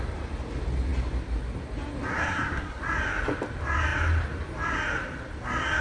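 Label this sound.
crow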